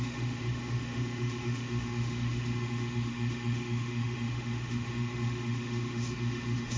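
Steady low electrical hum with a faint buzz of higher steady tones over it, and a couple of faint ticks near the end.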